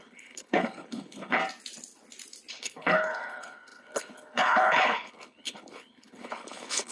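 Large metal cooking cauldron (kazan) being set down on a stack of firewood with a few dull knocks, then its metal lid clanking against it twice, each clang ringing for under a second. Steps crunch in snow around it.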